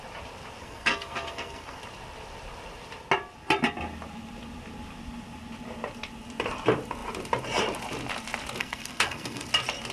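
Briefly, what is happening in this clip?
Food sizzling as it fries in a cooking pot while a metal spoon stirs it.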